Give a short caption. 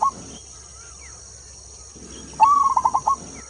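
Zebra dove (perkutut) cooing.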